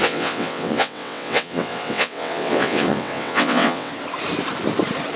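Irregular sharp knocks and clicks of a landed salmon and its landing net, with its metal frame, being handled on a boat's deck, about half a dozen in all, the loudest a little after one second and near the middle, over the steady hiss of wind on the microphone.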